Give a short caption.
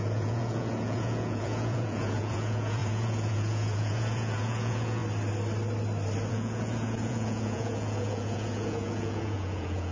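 Truck diesel engines running: first an old flatbed truck climbing a slope.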